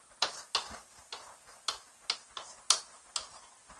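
Chalk clicking against a blackboard as a word is handwritten: faint, irregular sharp taps, about a dozen of them.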